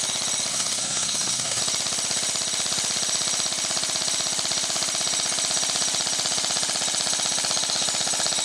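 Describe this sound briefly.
Socom Gear-built Robinson Armament XCR-RDC airsoft electric gun firing full auto on a 9.6 volt battery.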